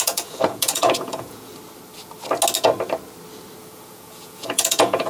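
Socket ratchet clicking in three short runs of rapid clicks as it is worked back and forth, tightening a threaded electric anode rod into the top of a water heater tank.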